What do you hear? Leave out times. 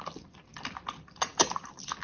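Close-miked eating sounds: a person chewing and biting spicy braised ox feet and greens, with wet smacking and occasional crunches in irregular bursts.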